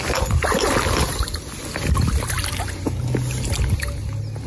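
Water splashing and sloshing with scattered light knocks, including one sharp knock about two seconds in, as a freshly landed trout is handled at the water's edge for unhooking.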